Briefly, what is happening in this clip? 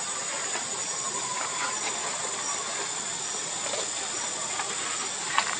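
Steady high-pitched drone of insects, unbroken throughout.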